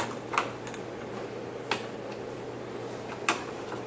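Four light clicks of a small screwdriver working against the plastic snap-in hold-down tabs of a cooktop's control board, spread out over a few seconds.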